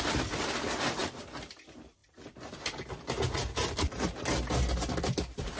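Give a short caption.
Packing void fill rustling and crinkling as hands press it down inside a cardboard box.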